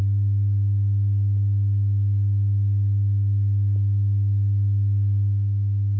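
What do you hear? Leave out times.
Steady low-pitched line-up tone, a reference tone recorded with colour bars at the head of a broadcast videotape to set audio levels.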